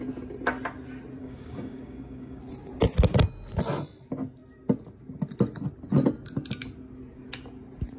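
Clatter of bottles and caps being handled on a kitchen countertop: scattered clicks and knocks, with a loud cluster of knocks a little over two and a half seconds in.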